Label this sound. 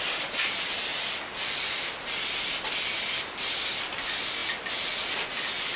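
spray can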